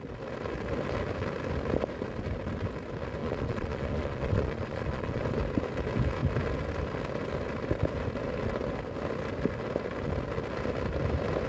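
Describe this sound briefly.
Heavy rain falling steadily on the grass, with a few sharp knocks.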